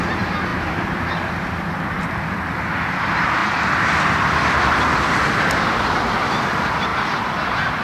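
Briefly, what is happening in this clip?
A large flock of wild geese honking and calling together, a dense chorus as the birds lift off and fly.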